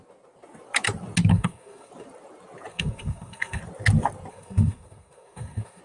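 Computer keys being pressed in irregular groups of a few clicks each, with a dull knock under each press. The loudest group comes between about a half and one and a half seconds in, and another runs from about two and a half to four and a half seconds in.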